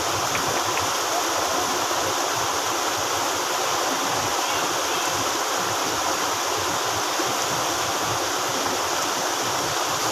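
Mountain stream rushing steadily over boulders and small cascades, a loud, even rush of water.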